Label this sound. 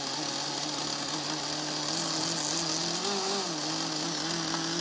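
model engine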